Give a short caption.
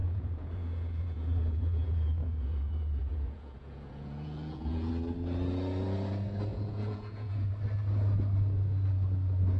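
Triumph Tiger 1200 Explorer's three-cylinder engine riding along under a steady low wind rumble.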